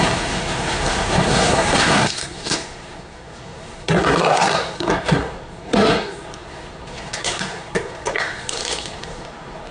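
Cotton shirt fabric rustling steadily as it is put on and buttoned, cut off abruptly. Then a few light knocks and clicks from small objects being handled at a countertop next to a capsule coffee machine, with one sharp click about two-thirds of the way in.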